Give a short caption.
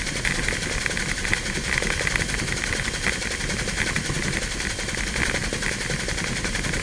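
Helicopter in flight heard from aboard: steady, loud rotor and engine noise.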